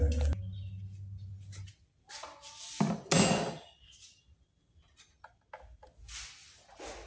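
Short bursts of clattering and scraping as hands and a tool work on a car's plastic air filter housing, loudest a couple of seconds in, with a quieter group near the end.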